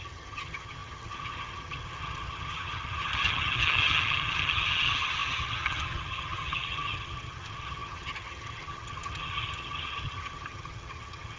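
Skis hissing and scraping over packed snow on a downhill run, with wind rumbling on the microphone. The rush swells to its loudest in the middle and eases off near the end.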